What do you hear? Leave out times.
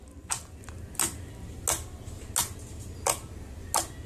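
Fingertips poking into a soft disc of homemade shampoo glitter slime, each poke giving a sharp popping click.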